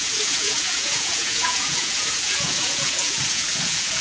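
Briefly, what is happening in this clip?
Gandahati waterfall, running low on water, splashing steadily onto rock. Faint voices can be heard behind it.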